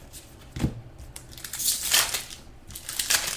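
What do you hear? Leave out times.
Trading-card pack wrappers crinkling and tearing as they are ripped open by hand, in several bursts. A few short, soft knocks come in between.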